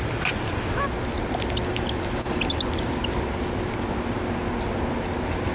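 Spinning reel being handled: a few sharp clicks and brief high squeaks over a steady low background rumble.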